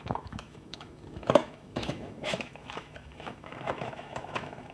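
Clear plastic packaging crinkling and crackling as it is handled and pulled open: faint, scattered crackles and clicks, the loudest about one and a half seconds in.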